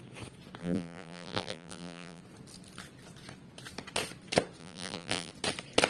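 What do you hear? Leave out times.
Oracle cards shuffled by hand.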